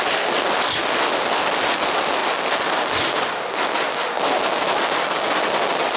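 Aerial fireworks crackling: a dense, continuous patter of many small rapid reports, dipping briefly about halfway and thinning near the end.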